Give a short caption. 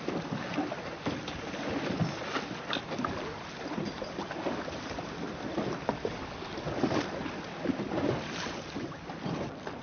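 Wind buffeting the microphone over choppy water, with small waves splashing and slapping at irregular moments throughout.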